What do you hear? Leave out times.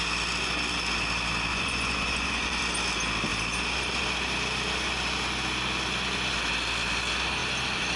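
John Deere 440A log skidder's diesel engine running steadily as the machine drives its front blade up against a pile of logs.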